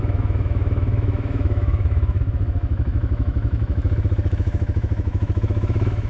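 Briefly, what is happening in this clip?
Royal Enfield Himalayan's single-cylinder engine running at a low, even throttle while the bike is ridden slowly over wet, soft ground.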